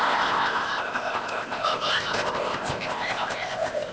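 Studio audience laughing at a punchline, loudest at first and easing off after about a second.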